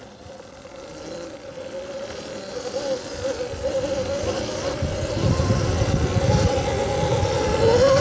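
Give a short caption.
Electric dirt bike under way: a steady motor whine that wavers with the throttle, over a low rumbling noise.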